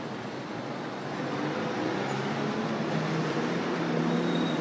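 City street traffic noise, with a low vehicle engine hum that grows louder from about one and a half seconds in.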